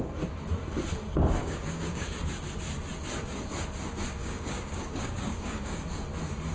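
Quick, even rubbing strokes, about four a second, from stair carpet being scrubbed by hand during cleaning, with one sharp thump about a second in.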